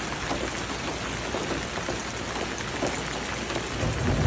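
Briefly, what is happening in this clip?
Steady rain falling.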